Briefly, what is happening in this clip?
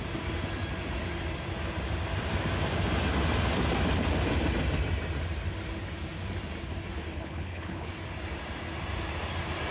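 Loaded ore hopper cars of a freight train rolling past.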